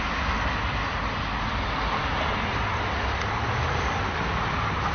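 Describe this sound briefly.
Steady road-traffic noise from passing cars, a continuous hiss of tyres and engines with a low rumble underneath.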